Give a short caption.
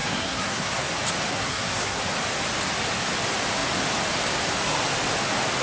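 Steady rush of river rapids and a waterfall tumbling over rocks, an even hiss of water.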